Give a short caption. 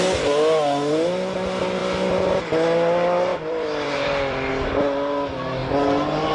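BMW 1M Coupé rally car driven hard on a gravel stage, its engine revving up and dropping back again and again through gear changes.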